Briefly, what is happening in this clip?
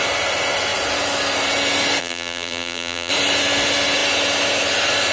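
Mixer grinder's brushed armature motor running at full speed with a steady high whine.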